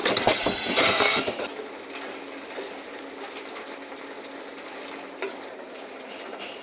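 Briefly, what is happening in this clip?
Aerosol filling line machinery running.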